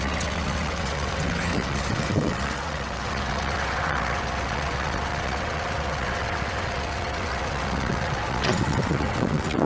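Bobcat T140 skid steer's Kubota 2.2-litre four-cylinder diesel engine running steadily at a low, even speed.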